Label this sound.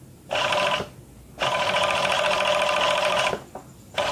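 sewing machine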